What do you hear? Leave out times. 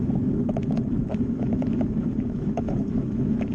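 Mountain bike ridden fast down a gravel forest trail: a steady rumble of tyres on the dirt and wind buffeting the microphone, with frequent short rattles and clicks from the bike over bumps.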